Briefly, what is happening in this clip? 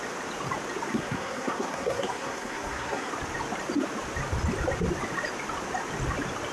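Shallow mountain stream running over rocks in small cascades: a steady rush of water with many small, irregular splashes.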